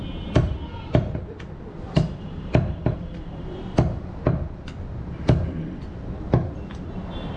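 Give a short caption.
A large butcher's knife chopping goat meat on a wooden stump chopping block.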